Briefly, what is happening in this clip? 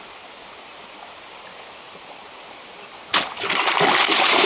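A Murray cod striking a topwater lure.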